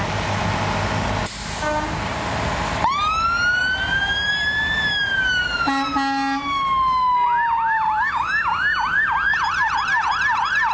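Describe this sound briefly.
Fire truck siren and horn: a loud horn blast.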